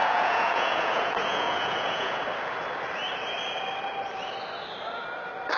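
Audience applause that breaks out right after a punchline and slowly dies away, with a sharp click about a second in.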